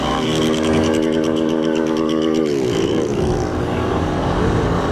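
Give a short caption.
Motorcycle engine pulling up through the revs as the bike gathers speed.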